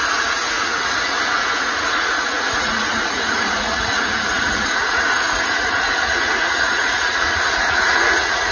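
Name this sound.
steam locomotive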